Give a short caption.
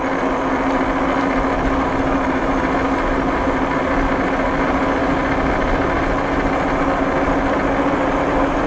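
RadRover e-bike riding on a wet road.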